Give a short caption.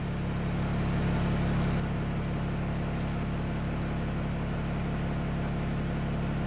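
Cummins ISL inline-six diesel engine of a 2002 Neoplan AN440LF transit bus running at a steady, unchanging pitch, heard from inside the passenger cabin.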